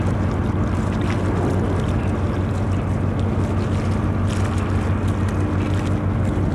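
Tugboat's engines running with a steady low drone as it manoeuvres slowly in harbour.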